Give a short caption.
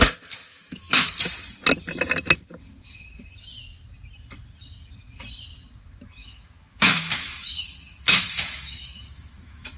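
.22LR rimfire benchrest rifle being fired and worked.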